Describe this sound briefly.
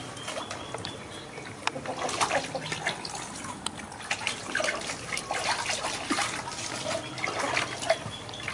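Water splashing and dripping in a plastic tub as a baby monkey is washed by hand.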